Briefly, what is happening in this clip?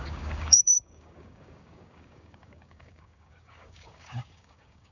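Dogs wading and splashing in a river, with a steady noisy rush.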